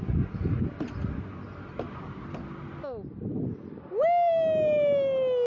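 A child's long shout: one held call that starts about four seconds in and slowly falls in pitch for about two seconds. Before it, scattered light knocks and scuffs.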